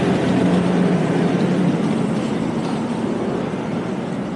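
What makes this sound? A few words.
motor scooter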